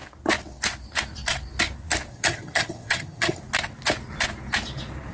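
Wooden pestle pounding in an earthenware mortar, about three strokes a second, stopping near the end: pounding a shredded herb-and-chili paste.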